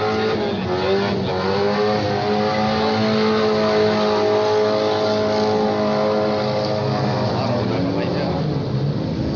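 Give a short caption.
Demolition derby cars' engines revving hard.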